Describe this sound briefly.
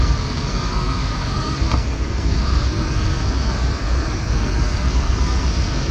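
Motor-driven paddle wheels of a small robot boat churning pool water: a steady splashing hiss over a low hum, with a few faint clicks.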